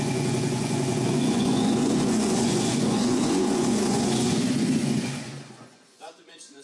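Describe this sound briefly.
A 2018 Harley-Davidson Road King Special's V-twin engine running loud through its aftermarket exhaust.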